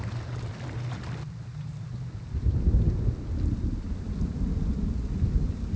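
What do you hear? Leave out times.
Heavy rain pouring and splashing on pavement and a street drain grate, with a low steady hum underneath.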